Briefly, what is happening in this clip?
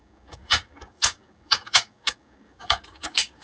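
Magnet-fitted plastic infinity cube being folded and unfolded by hand.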